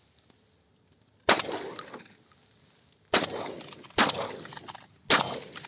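Four shotgun shots: one about one and a half seconds in, then three more close together, each trailing off with an echo.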